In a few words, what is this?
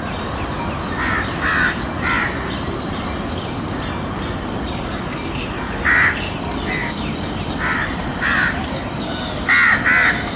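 animal calls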